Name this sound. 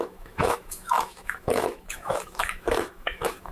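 ice chewing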